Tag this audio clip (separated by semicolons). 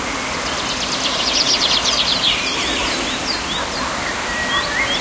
BIRDS; FIELDS; VILLAGE